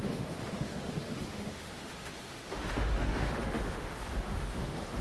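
Heavy rain pouring down and splashing onto standing floodwater, a dense steady hiss. About halfway in, a deep low rumble swells under it and grows louder.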